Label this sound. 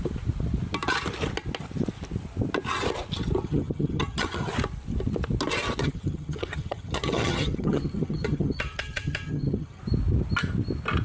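stirring pot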